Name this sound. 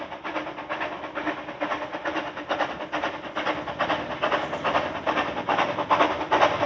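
steam locomotive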